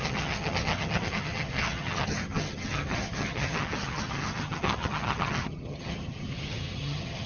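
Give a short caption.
Wooden-backed scrub brush scrubbing a lathered leather boot with a cleaning foam, in quick, scratchy back-and-forth strokes.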